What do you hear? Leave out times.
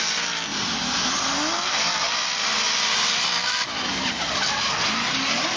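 Two drift cars sliding in tandem: their engines rev up and down again and again over a constant hiss of tyres skidding and squealing on the asphalt.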